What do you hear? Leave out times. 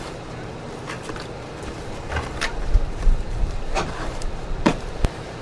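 Cardboard produce boxes being handled and folded, and washed cucumbers tipped from a plastic basket into a cardboard box: scattered knocks, rustles and thuds.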